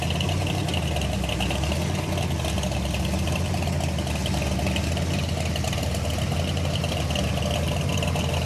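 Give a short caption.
Chevelle SS's V8 running at a low, steady idle as the car creeps along in slow traffic, a deep rumble.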